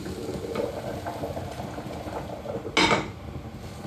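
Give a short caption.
Cookware being handled at a stove.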